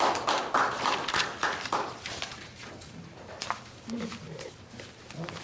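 A small audience applauding, the clapping dying away about two seconds in, leaving faint voices.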